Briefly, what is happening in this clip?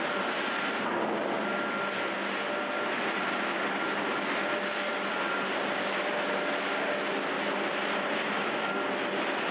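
Fish feed and pet food processing machinery running with a steady, even noise, a few faint constant tones under it.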